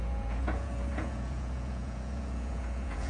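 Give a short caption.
Sumitomo SH130 hydraulic excavator's diesel engine running under load while the boom, arm and bucket are worked, a deep steady rumble with a steady hum over it. Several sharp knocks and clicks break in along the way.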